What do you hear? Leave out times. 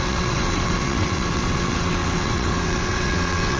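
Kawasaki ZX-6R's inline-four engine running at a nearly constant pitch during a steady ride, over a dense rushing noise of wind on the microphone.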